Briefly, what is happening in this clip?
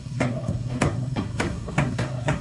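Hammering on timber formwork.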